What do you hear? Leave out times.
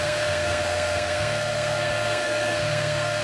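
A motor running steadily, with a constant hum and an even rushing noise.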